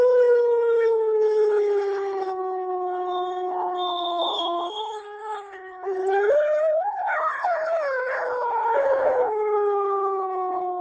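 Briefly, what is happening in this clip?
Gray wolves howling in chorus: several long, overlapping howls at different pitches.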